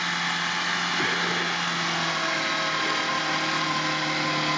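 Off-road 4x4's engine running at steady revs under load as it climbs a snowy slope.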